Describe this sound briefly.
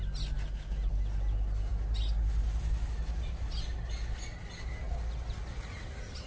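Outdoor ambience: small birds chirping in short calls several times over a steady low rumble.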